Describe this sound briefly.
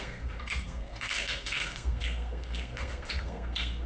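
Crisp green-leaf lettuce crinkling and snapping in irregular crackles as the leaves are handled and folded by hand.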